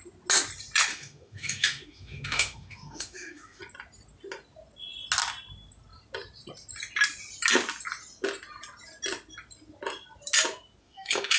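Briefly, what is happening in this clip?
Dried clay pot pieces crunching and cracking as they are bitten off and chewed: a dozen or so sharp crunches at uneven intervals, with fainter crackles between.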